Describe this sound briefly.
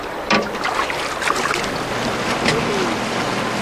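River water washing around a fishing boat, with a few sharp knocks and splashes as a landed steelhead is handled and released.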